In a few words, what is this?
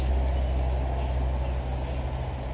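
rumble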